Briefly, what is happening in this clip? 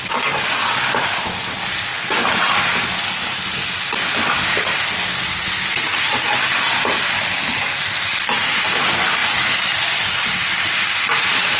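Halved boiled potatoes being stirred into masala in a metal karahi, the metal spoon clicking against the pan now and then over a steady low sizzle of frying on low heat.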